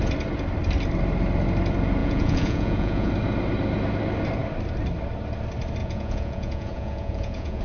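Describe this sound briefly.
Mercedes-Benz Citaro G articulated bus running under way, its diesel engine and Voith DIWA automatic transmission heard from inside the passenger cabin.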